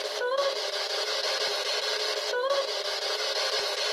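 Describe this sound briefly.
Spirit box sweeping through radio frequencies, giving steady static from its small speaker.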